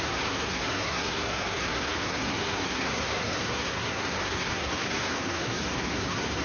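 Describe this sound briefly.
Steady rushing of water falling down a partly frozen waterfall.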